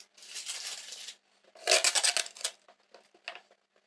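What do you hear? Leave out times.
Scissors cutting open a plastic-wrapped parcel, with tearing and crinkling of the plastic wrapping in irregular bursts.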